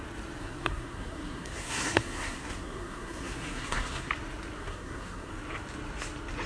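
Sketchbook pages being turned and handled: short papery swishes, with two sharp clicks about a half and one and a half seconds in, over a steady low hum.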